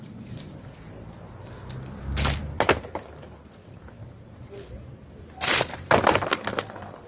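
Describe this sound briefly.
A plastic hand olive rake is combed through olive branches to strip the fruit. The leaves and twigs rustle and snap in three short bursts.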